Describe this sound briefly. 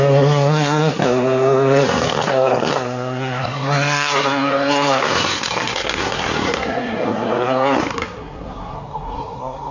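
Renault Clio R3T rally car with its turbocharged four-cylinder engine driven hard past on a stage, the engine note climbing and dropping through gear changes.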